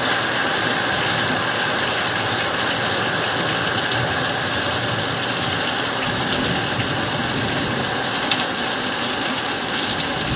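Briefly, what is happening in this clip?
Heavy thunderstorm rain pouring steadily onto leaves.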